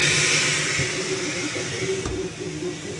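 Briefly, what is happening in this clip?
FLSUN T1 Pro delta 3D printer running a print: its CPAP part-cooling blower gives a loud hiss over the motors' whir, which shifts in pitch as the effector moves.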